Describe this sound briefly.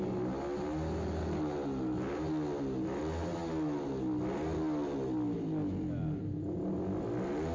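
Old Yamaha Vixion's 150 cc single-cylinder fuel-injected engine revved repeatedly through an aftermarket exhaust.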